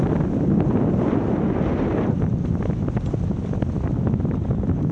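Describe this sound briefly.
Wind buffeting the camera microphone during a downhill ski run, mixed with the hiss and scrape of skis on snow.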